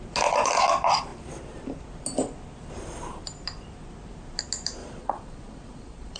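A small glass spice jar being opened: a short scraping twist of its metal screw lid, then a few light clicks and taps as the lid is set down in a glass dish and a spoon dips into the turmeric.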